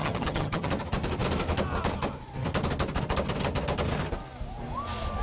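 Car engine held on a two-step launch-control rev limiter, firing a rapid string of loud exhaust pops and bangs in two bursts with a brief break between them.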